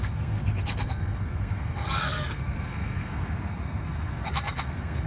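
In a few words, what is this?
goat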